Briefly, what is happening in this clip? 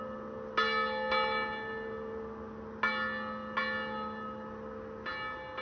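Peal of three church bells in A, cast by Carlo and Giuseppe Bonavilla in 1798, swung full circle.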